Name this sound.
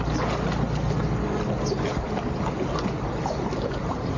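motorboat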